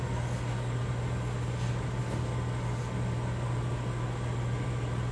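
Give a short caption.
Steady low machine hum of kitchen equipment.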